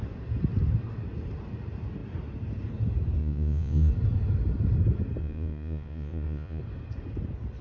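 Double-stack intermodal freight train's well cars rolling past: a steady low rumble of steel wheels on the rails, with a few short knocks.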